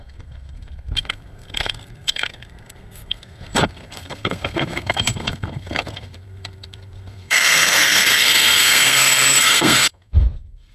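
Steel flat bar being handled and clamped in a bench vise: a run of metal clanks and knocks, the loudest and sharpest about five seconds in. Then an angle grinder cuts into the steel, a loud steady grinding noise for about two and a half seconds that stops abruptly.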